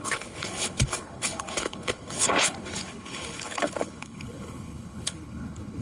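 Consumer fireworks going off: a string of scattered sharp pops and crackles, the loudest about a second in, thinning out after about four seconds.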